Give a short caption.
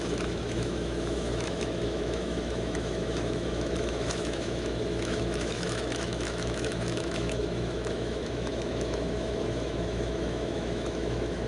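Foil snack bags of Cheetos popcorn crinkling and rustling in several spells as they are opened and popcorn is scooped out by hand. Under it, a steady low machine hum from the rolled-ice-cream machine's refrigerated cold plate.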